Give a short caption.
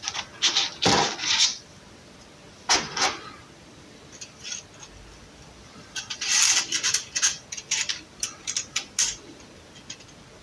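3D-printed PLA paddle-wheel parts handled and fitted together by hand.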